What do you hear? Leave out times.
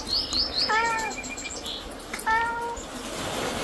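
A domestic cat meowing faintly.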